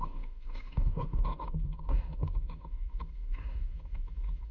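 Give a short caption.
Seawater sloshing and splashing as crabs are lifted from shallow water by hand, over a steady low hum.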